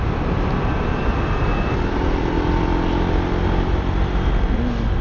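Motorcycle riding at cruising speed: a steady rush of wind noise on a helmet-mounted microphone with the engine running underneath.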